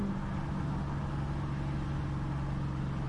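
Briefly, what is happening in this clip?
2012 Dodge Challenger R/T's 5.7-litre Hemi V8 engine and exhaust under way at moderate speed, steady for long stretches with the engine note rising and falling a few times, over tyre and road noise.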